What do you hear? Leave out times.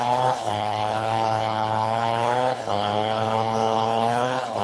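Stihl chainsaw running at full throttle while ripping lengthwise along a coconut palm log.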